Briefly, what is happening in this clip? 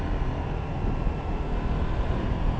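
Suzuki GSX-R150's single-cylinder engine running as the motorcycle is ridden along a road, its pitch slowly rising and falling with the throttle over a dense low rumble of riding noise.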